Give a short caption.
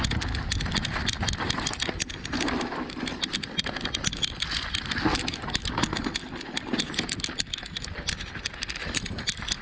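Mountain bike rattling over a rough, rocky, leaf-covered trail on a descent: tyres crunching over stones and dry leaves, with a constant clatter of knocks and rattles from the bike.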